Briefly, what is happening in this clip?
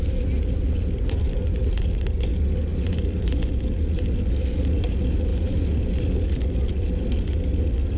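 Wind buffeting the microphone of a camera riding along on a moving bicycle: a steady low rumble, with a few faint light clicks and rattles.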